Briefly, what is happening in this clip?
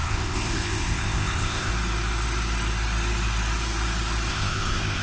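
Engine of a trailer-mounted concrete mixer pump running steadily.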